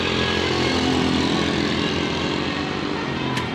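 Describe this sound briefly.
Road traffic.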